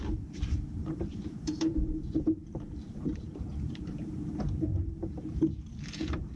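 Boat running slowly while trolling: a steady low motor hum over a low rumble, with scattered clicks and knocks of rods and tackle being handled.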